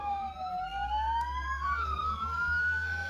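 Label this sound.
police siren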